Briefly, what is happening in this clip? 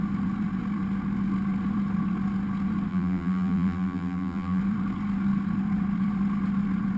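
Engine of a rigid inflatable boat running at speed, with water rushing past the hull.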